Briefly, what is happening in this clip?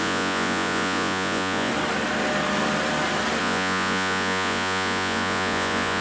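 A belt-driven wheat flour mill (atta chakki) running, powered by a 20 HP three-phase electric motor fed from a solar inverter: a loud, steady hum and whir that holds even throughout.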